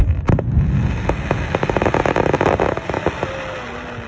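Aerial fireworks: two sharp bangs of shells bursting close together near the start, followed by a dense crackling of many small pops that thins out towards the end.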